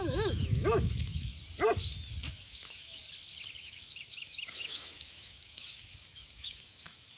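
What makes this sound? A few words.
dog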